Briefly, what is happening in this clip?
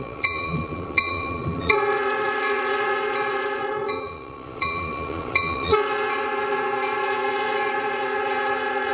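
EMD GP9 diesel locomotive sounding its horn in three long blasts.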